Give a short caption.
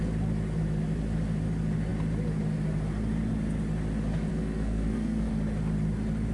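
Vehicle engine running steadily at low speed, heard from inside the cab as it crawls along a rough dirt track: a low, even drone that neither rises nor falls.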